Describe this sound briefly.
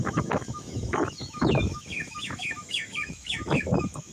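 Birds chirping and calling over a steady high hiss.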